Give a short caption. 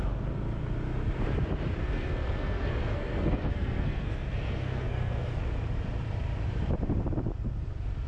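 Wind buffeting the microphone and road noise from a Honda PCX 150 scooter underway, its small single-cylinder engine running steadily underneath.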